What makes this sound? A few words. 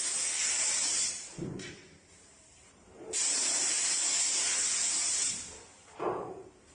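spray gun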